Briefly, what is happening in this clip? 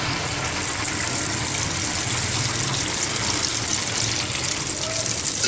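Malpua batter frying in hot ghee in a metal pan, a steady crackling sizzle.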